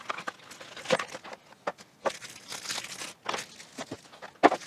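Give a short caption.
Plastic wrapping crinkling and rustling in irregular bursts as bagged cables and parts are taken out of the box and set down, with a few light knocks among them.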